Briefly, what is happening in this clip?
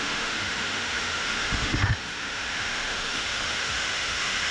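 Waterfall pouring close by, a steady rushing hiss.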